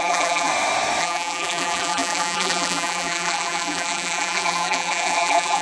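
BPL foldable hair dryer running, a steady rush of fast-blown air with a faint, even motor whine.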